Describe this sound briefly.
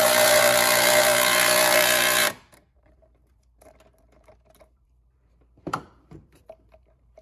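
Small power tool motor driving an 11 mm socket on an extension to tighten a T-bolt hose clamp: a short burst.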